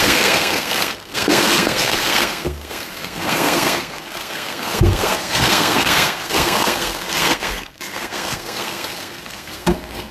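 Bubble wrap and plastic packing crinkling and rustling as a horn bell is worked out of a cardboard box, with a few knocks, the sharpest about four and a half seconds in.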